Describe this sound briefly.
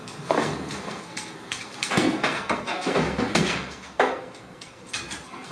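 Metal clattering and knocking from an open oven door as a dog tugs at it and noses into the oven.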